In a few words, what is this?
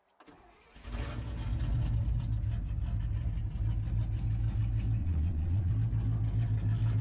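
truck engine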